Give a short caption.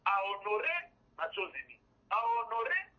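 Speech only: a voice speaking in three short phrases with pauses between them, with the thin, narrow sound of a telephone line.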